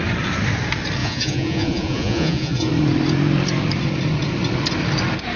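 A motor vehicle engine runs steadily, growing a little louder through the middle, with scattered light metallic clinks of steel spokes being handled and fitted into a motorcycle wheel's hub and rim.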